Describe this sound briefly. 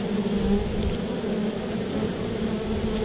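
Many honeybees buzzing together at a hive entrance in a steady, even hum.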